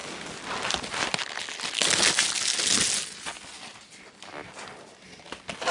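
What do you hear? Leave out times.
Foil wrappers of baseball card packs being torn open and crinkled.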